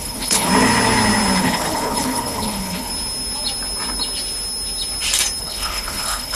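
Two sharp clicks, then the whine of the small 12 V DC motor and its alternator-armature generator rotor falling in pitch as they coast down over about two seconds. A further click comes later.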